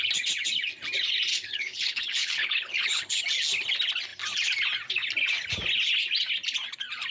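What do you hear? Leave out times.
A flock of budgerigars chattering nonstop, a dense stream of high chirps and warbles.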